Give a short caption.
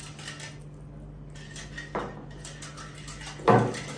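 Spiral coil whisk stirring a thin milk-and-yeast liquid in a glass bowl: rhythmic swishing strokes.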